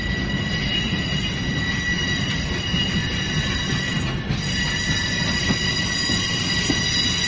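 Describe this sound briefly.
Intermodal freight train's well cars rolling past with a steady low rumble and a high-pitched steel wheel squeal.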